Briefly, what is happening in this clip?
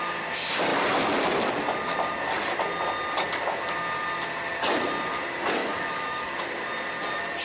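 A CCC Amrep front-loader garbage truck hoists a steel dumpster over its cab on hydraulic forks and dumps it into the hopper.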